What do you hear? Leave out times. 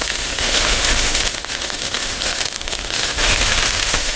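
Hands squeezing and crushing blocks of reformed gym chalk: dense, dry crunching and crackling as the blocks crumble to powder, swelling and easing.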